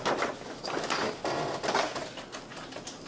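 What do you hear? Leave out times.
Leather and hand tools being handled on a worktable: irregular rustling and scraping with light knocks.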